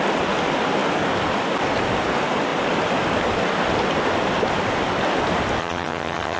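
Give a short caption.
Mountain stream running high with snowmelt.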